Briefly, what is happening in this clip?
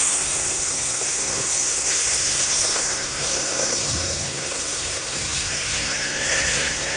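CNC plasma cutting torch running: a loud, steady hiss of the arc and air jet over a low hum.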